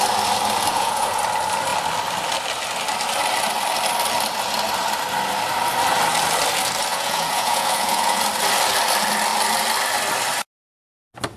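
Marx Monon diesel tinplate toy locomotive running on three-rail tin track: a loud, steady mechanical rattle of its motor, gears and wheels on the tinplate. It cuts off suddenly near the end, followed by one short blip.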